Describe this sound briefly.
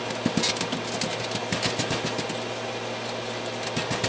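Two-part filler being mixed with hardener on a wooden stick by hand: a run of small clicks, ticks and scrapes, over a steady low hum.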